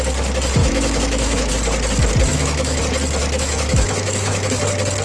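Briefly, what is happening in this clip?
Outsole stitching machine running steadily, lockstitching a leather outsole to a shoe's welt.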